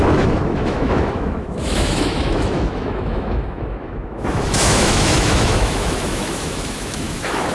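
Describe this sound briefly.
Thunderstorm.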